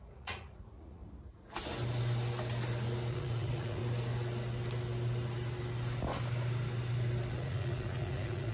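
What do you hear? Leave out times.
1953 Westinghouse automatic washing machine starting its cycle.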